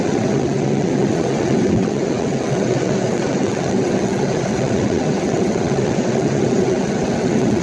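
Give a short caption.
Loud, steady noise of an aircraft in flight heard from inside the cabin, with a constant low hum under it.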